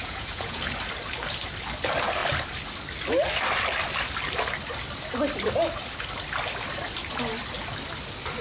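Shallow pond water trickling and splashing as people wade in and reach into it with their hands, with the loudest splashes about three seconds in.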